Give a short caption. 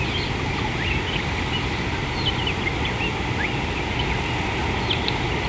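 Outdoor ambience: many short bird chirps and whistles scattered over a steady low background noise.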